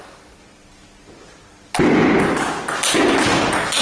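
Table tennis rally: a celluloid ball knocking off bats and the table. After a quiet first half come a few sharp, loud knocks about a second apart.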